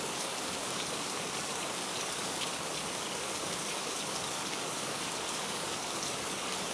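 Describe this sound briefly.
Steady rain-like hiss with faint scattered crackles, unchanging in level.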